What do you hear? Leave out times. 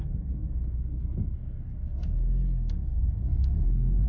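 Honda Integra Type R DC5's K20A four-cylinder VTEC engine, with a Mugen muffler, running as the car is driven, heard from inside the cabin as a steady low drone with scattered light clicks and ticks.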